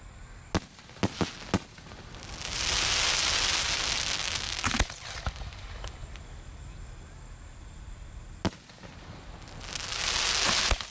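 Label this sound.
fireworks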